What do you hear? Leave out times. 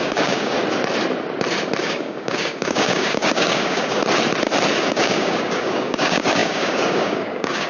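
Super Nova 100-shot compound firework cake firing: a few separate shots.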